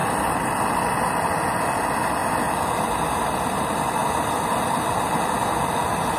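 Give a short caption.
Hand-held propane torch burning with a steady, even rush of flame as it heats a rusted nut on a battery tie-down rod to free it.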